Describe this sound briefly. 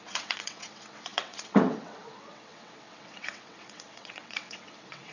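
A Siamese cat chewing and crunching through a meadow vole.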